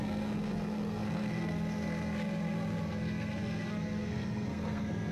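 Helicopter engine and rotor noise heard from inside the cabin: a loud, steady drone with a strong low hum.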